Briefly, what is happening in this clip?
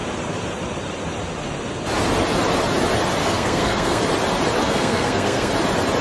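Rushing floodwater from a swollen, churning river.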